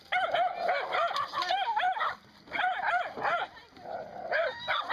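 Small dog barking and yapping in quick runs of short, high calls, three bursts with brief gaps.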